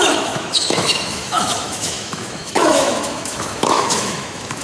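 Tennis rally: a serve, then the ball struck back and forth off the rackets, sharp hits coming about once a second. Some shots carry a player's short grunt.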